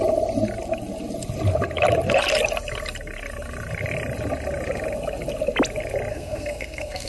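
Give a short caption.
Sea water splashing and sloshing around a camera housing at the surface.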